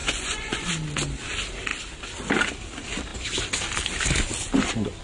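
Irregular light knocks and clicks, a few scattered over several seconds, over low background noise, with a brief faint voice-like tone about a second in.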